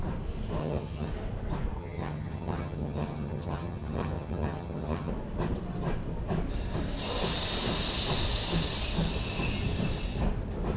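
Steam-hauled narrow-gauge train rolling slowly, wheels clicking steadily over the rail joints with a low rumble. About seven seconds in, a loud hiss of steam from the locomotive lasts about three seconds and then cuts off.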